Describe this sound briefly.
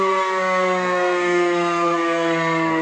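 E57 electromechanical civil-defence siren sounding the wavering up-and-down wail of the warning signal.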